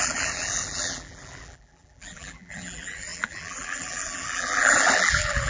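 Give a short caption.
HPI Vorza 1/8-scale brushless RC buggy running on 6S: a high electric motor and drivetrain whine with tyre noise on dirt.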